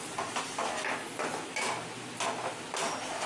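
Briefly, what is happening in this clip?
Wooden spatula scraping and knocking against a non-stick kadai while stirring a thick onion-tomato paste cooking in butter.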